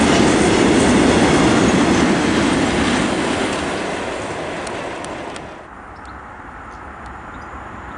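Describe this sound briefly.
Class 185 electric locomotive passing close by.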